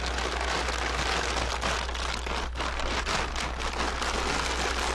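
Feed bag being rolled by hand into a tube: continuous rustling and crinkling, with a few sharper crinkles.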